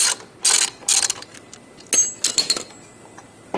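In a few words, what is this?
ratchet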